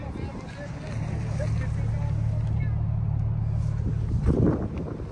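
A car engine running nearby with a steady low hum that grows gradually louder, then a short louder burst of noise about four and a half seconds in. Faint voices are in the background.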